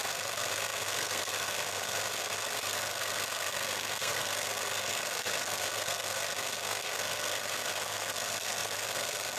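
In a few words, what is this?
chime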